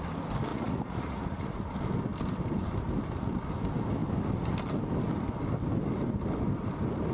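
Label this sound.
wind noise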